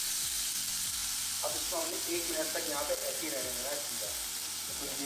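Wagyu beef steak searing in a hot pan with a steady, loud sizzle: the final sear of the reverse-sear method, after slow cooking, to put a crust on the meat.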